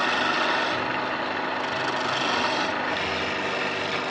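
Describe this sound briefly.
Wooden spindle spinning on a homemade wood lathe driven by a washing machine motor, with a hand-held flat steel tool scraping into the turning wood: a steady rasping scrape.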